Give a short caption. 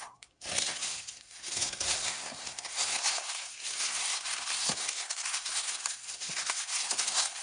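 Packaging crinkling and rustling as it is handled, in irregular stretches broken by abrupt silent cuts.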